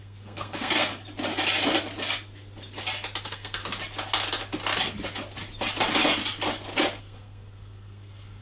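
Small hard objects clattering and rattling as storage bins on a metal shelf are rummaged through. It starts about half a second in and stops near the end, over a steady low hum.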